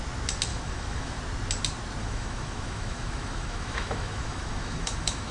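Computer mouse clicking a few times, mostly in quick pairs, over a low steady hum.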